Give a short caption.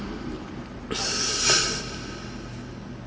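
A man's faint, close-miked breaths and sniffs, three in all, the first the loudest, taken during a long pause in a slow, emotional Quran recitation.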